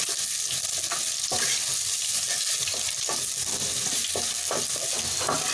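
Fried potato pieces sizzling in hot oil in a nonstick kadai, with scattered knocks and scrapes of a wooden spatula as the pieces are lifted out of the pan.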